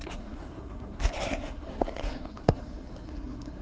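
Handling noise: rustling and two sharp clicks over a steady low hum.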